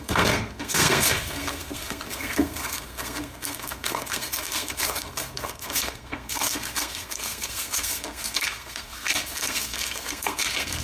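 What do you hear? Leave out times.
Gloved hands packing and pressing damp, crumbly homemade refractory cement by hand around a paper-wrapped pipe form: a run of irregular soft taps, scrapes and rustles.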